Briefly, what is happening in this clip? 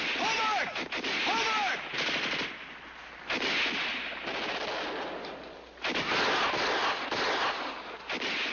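Battle gunfire: rapid machine-gun bursts mixed with rifle shots, in long dense runs broken by brief lulls.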